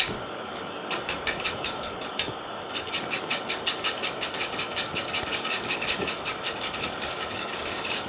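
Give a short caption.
A turning gouge cutting the face of a large laminated wooden platter spinning on a lathe: a steady hissing scrape of flying shavings that pulses rapidly.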